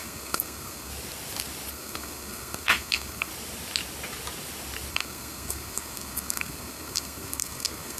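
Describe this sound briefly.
Small plastic pieces clicking and tapping as they are handled, in a quiet room.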